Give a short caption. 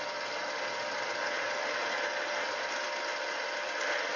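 Milling machine running with a twist drill cutting through a metal plate, a steady mechanical sound with a whine of several held tones.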